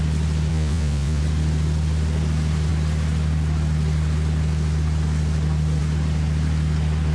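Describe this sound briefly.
Sightseeing boat's engine running at a steady cruise, a loud low drone that holds even, under a constant hiss of rushing water.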